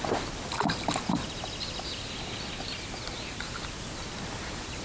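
A handful of sharp clicks and knocks in the first second and a half as a spinning reel and lure are handled, then faint birdsong of short high chirps.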